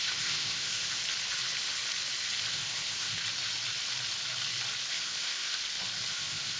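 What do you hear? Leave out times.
Raw chicken pieces starting to fry in shallow oil in a pan: a steady sizzle, with a low hum coming and going underneath.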